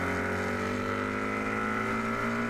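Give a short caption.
Vintage racing motorcycle engine heard close up from the bike itself, running hard at racing speed.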